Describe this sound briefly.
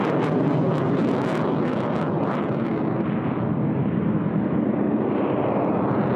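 Mikoyan MiG-29's twin Klimov RD-33 turbofan engines at high power as the jet flies a tight display manoeuvre.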